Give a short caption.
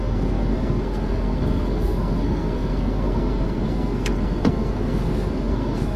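Steady low rumble of a car idling, heard from inside the cabin.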